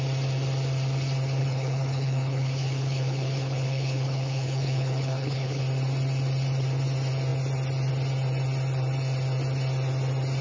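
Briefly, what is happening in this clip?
Blue Heron 120 pulse jet engine on a homemade kart, running at speed: a loud, steady drone on one unchanging low pitch with a stack of overtones, running really nice.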